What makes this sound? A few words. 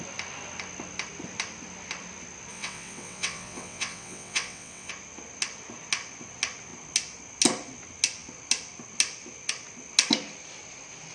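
hammer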